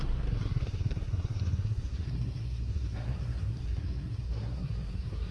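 Motorcycle engine running steadily at low revs, a fast even pulsing rumble.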